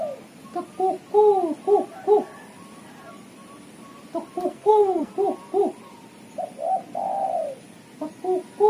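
Female spotted dove cooing in repeated phrases. Each phrase is a run of short coos that rise and fall, and two of the phrases carry a longer drawn-out coo.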